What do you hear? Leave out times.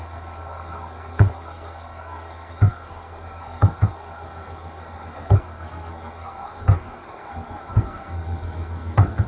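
Computer mouse clicking.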